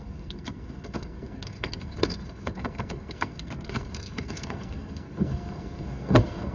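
Scattered crackles and clicks from a styrofoam takeout container and plastic fork being handled, with one sharper knock near the end, over a steady low hum inside a car.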